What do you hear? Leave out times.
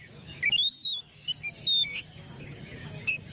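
Male oriental magpie-robin (kacer) singing loudly in its fighting mood: rapid, varied runs of sharp whistles, chirps and harsh squawks in bursts, with brief pauses between phrases.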